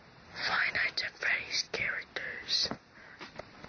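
A person whispering, from about half a second in until about three seconds in, followed by a couple of faint clicks.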